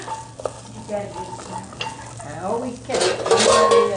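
Vegetables sautéing in butter in a pot, stirred with a wooden spoon. About three seconds in, a loud metallic clatter and scrape as a metal pan is handled.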